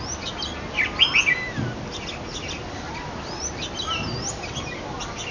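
Red-whiskered bulbuls calling: a run of quick chirps and looping, rising and falling whistles, loudest about a second in.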